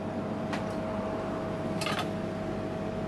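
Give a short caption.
Kitchen background: a steady machine hum from kitchen equipment, with a few sharp clicks and knocks of utensils or doors.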